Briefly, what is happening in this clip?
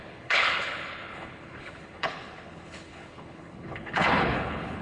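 Metal clunks and knocks as a Riello two-stage diesel burner is released from its mounting and pulled out on its housing.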